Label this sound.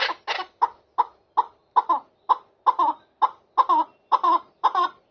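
chukar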